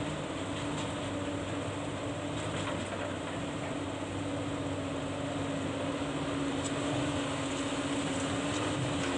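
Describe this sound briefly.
Komatsu PC200 hydraulic excavator's diesel engine running steadily as the machine digs and loads, a constant drone.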